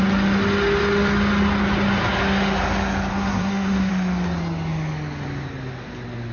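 A vehicle's motor running with a steady hum that falls in pitch about four and a half seconds in.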